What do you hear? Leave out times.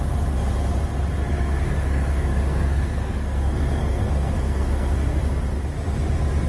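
Helicopter cabin noise in flight: a loud, steady drone of rotor and engine.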